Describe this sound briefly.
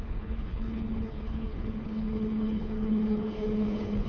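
SNCB AM08 Desiro electric multiple unit moving along the platform.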